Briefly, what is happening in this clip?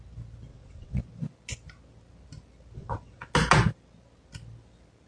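Hands pressing and tapping on a laptop's plastic bottom cover: a run of sharp clicks and taps at irregular intervals.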